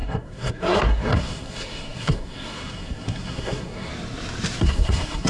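Camp grill and plastic storage totes being shifted and rummaged through: scattered knocks, clunks and scrapes of hard plastic, with a busier run of knocks near the end.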